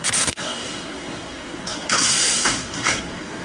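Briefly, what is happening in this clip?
Toyoda FV1165 CNC vertical machining center running a program under a steady hum.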